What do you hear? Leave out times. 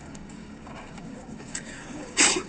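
Handling noise from fitting a flat ribbon cable to a TV mainboard.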